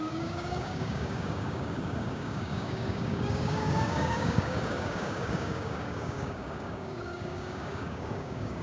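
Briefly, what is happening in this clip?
A motor vehicle accelerating.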